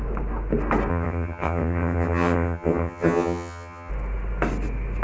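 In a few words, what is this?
spatula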